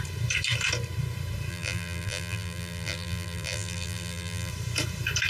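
Scattered light clicks of computer input at a desk: single clicks spread through, with a quick run of several just before a second in and another near the end, over a faint steady hum.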